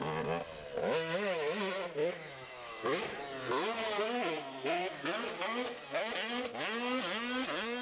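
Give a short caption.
Two-stroke Super Mini dirt bike engine revving hard and backing off over and over as the rider works the throttle through corners and jumps.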